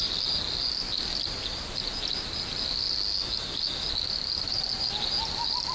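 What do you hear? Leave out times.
Night chorus of crickets, a continuous high-pitched chirping trill.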